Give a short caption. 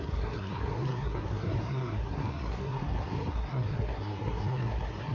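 Steady low rumble with uneven buffeting, heard from inside a rising Ferris wheel gondola.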